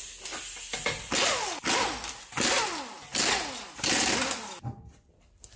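Impact wrench spinning the lug nuts off a car wheel in about five short bursts, each winding down in pitch as the trigger is released.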